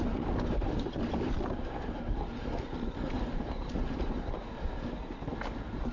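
Niner WFO e9 mountain bike riding fast down a rocky dirt trail: tyres rumbling over dirt and stones, with a steady clatter of chain and frame rattle and many small knocks.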